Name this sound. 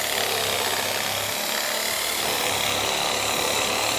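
reciprocating saw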